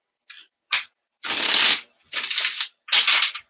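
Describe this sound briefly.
A tarot deck being shuffled by hand.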